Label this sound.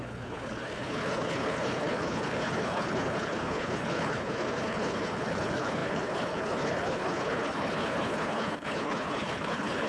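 truck engine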